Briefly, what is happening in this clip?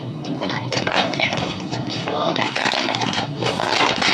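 Plastic and cardboard packaging being cut open with a knife and handled.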